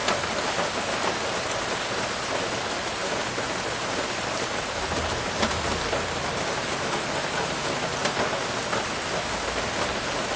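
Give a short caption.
Steady rain falling on the lawn, street and leaves, with scattered sharper drops striking close by.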